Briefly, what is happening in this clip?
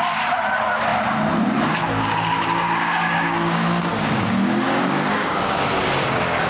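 Chevrolet Corvette C8's V8 revving up and down over and over while its rear tyres squeal and scrub through a sustained drift.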